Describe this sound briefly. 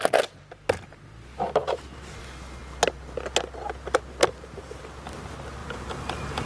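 Clicks and knocks of a Stihl MS 400 chainsaw's top cover being fitted back on and its quarter-turn fasteners twisted shut.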